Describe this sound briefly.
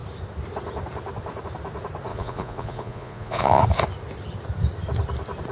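Greylag goose grazing close up: quick runs of rapid ticking as its bill plucks and tears the grass.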